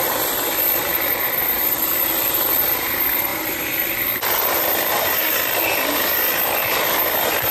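Corded electric hedge trimmer running faintly and steadily, a little louder from about halfway through.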